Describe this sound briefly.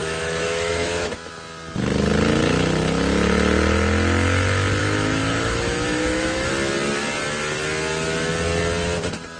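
KTM 890 Duke's parallel-twin engine running full-throttle pulls on a chassis dyno, through an MIV slip-on exhaust with its noise-reduction insert fitted and no catalytic converter.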